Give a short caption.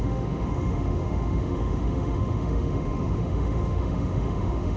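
Cabin noise of an Airbus A321neo climbing after takeoff: the steady drone of its CFM LEAP-1A turbofan engines and the rushing airflow, with a thin steady high tone running through it.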